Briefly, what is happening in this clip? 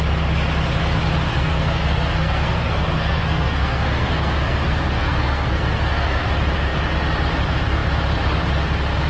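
Heavy diesel truck engine idling: a steady low rumble.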